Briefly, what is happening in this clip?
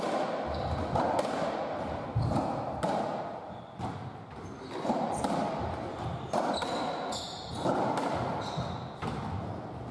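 A squash57 (racketball) rally: the ball repeatedly struck by rackets and hitting the court walls and floor in a long run of sharp knocks, with shoes squeaking on the wooden court floor between shots.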